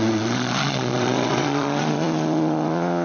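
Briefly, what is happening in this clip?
Opel Corsa B race car's four-cylinder engine driven hard. Its pitch climbs through the revs again and again, with sharp drops at gear changes and when lifting off for corners.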